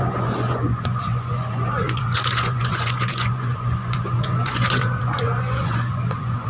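A few short crinkles and rustles of plastic snack packaging being handled, over a steady low hum.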